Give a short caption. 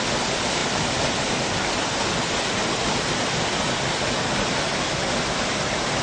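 Small waterfall in a rocky stream pouring and splashing into a pool: a steady, even rush of falling water.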